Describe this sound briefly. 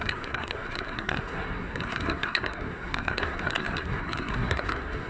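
Rain ticking on a bike-mounted camera over the wind and tyre noise of a 1998 BMW R850R on a wet road, with the low steady running of its flat-twin boxer engine underneath.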